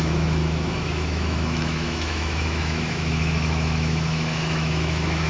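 Steady low drone of a 54-foot Cheoy Lee trawler's diesel engine running at cruising speed, heard inside the pilothouse. Its pitch stays the same throughout.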